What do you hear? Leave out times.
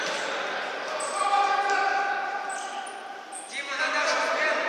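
A futsal ball being kicked and bouncing on a wooden sports-hall floor, echoing in the large hall.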